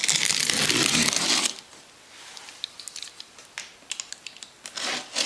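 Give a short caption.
Clear packing tape or plastic wrap on a cardboard parcel being torn and crinkled open.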